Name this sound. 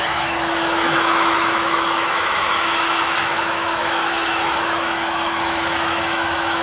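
heat gun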